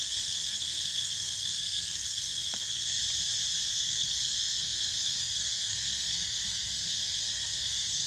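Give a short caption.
Dense insect chorus: a steady, high-pitched buzzing drone with no break.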